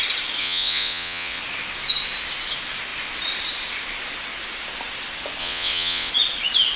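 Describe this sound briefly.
Several birds chirping and singing in short, high warbling phrases over a faint steady hiss.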